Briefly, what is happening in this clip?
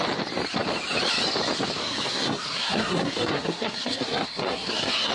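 Radio-controlled 4WD off-road buggies racing around a track, their motors rising and falling in pitch over a constant rough rushing noise.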